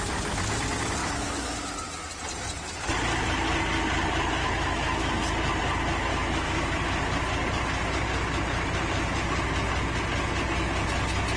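A large diesel engine running on a test stand. About two and a half seconds in, the sound cuts to a louder, steady run of a heavy machine's diesel engine with strong low-end rumble.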